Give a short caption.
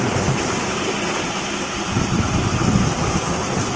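Electric blender running steadily, its motor and blades grinding sambal ingredients with a rough, even noise.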